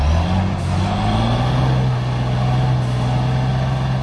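Truck engine running, its pitch rising over the first second and a half, then holding steady.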